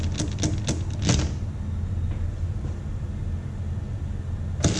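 Light plastic clicks and taps of die-cast toy cars being set against the start gate of an orange plastic Hot Wheels track, a quick run of them in the first second and a half, over a steady low hum. Near the end a sharp snap as the gate is released, followed by the even rolling hiss of the cars starting down the plastic track.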